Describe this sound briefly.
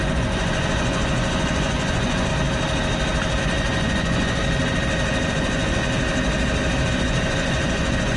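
Helicopter engine and rotor noise heard inside the cabin in flight: a steady drone with a constant high whine, unchanging throughout.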